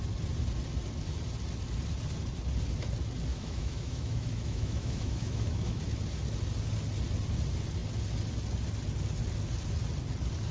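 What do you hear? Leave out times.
Road noise inside a car cabin on a wet highway in heavy rain: a steady low rumble with the hiss of tyres on the flooded road and rain on the car.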